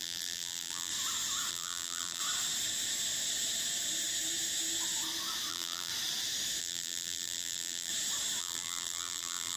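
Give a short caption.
Cicadas droning in tropical forest: a steady high buzz.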